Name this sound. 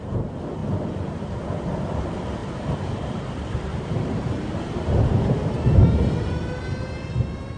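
rumble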